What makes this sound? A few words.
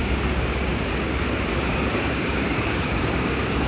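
noise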